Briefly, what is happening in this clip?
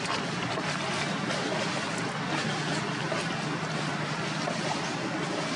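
Steady outdoor background noise.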